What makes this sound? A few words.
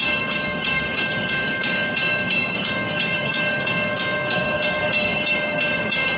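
crossing bell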